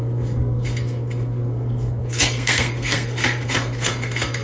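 Tarot cards being shuffled by hand: a run of quick rubbing strokes, about four a second, starting about two seconds in, over a steady low hum.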